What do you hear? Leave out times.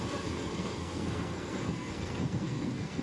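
Steady running of the diesel engines of rice-harvesting machinery: a Kubota DC-105X combine harvester cutting rice and a tracked grain cart idling close by.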